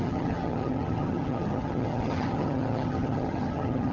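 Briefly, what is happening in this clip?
A small electric blower running steadily: an even rush of air over a constant low motor hum.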